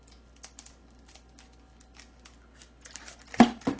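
Soda gulped from a plastic bottle, with small clicks and faint crinkles of the plastic. Two sharp knocks come about three seconds in, as the bottle is set down on the table.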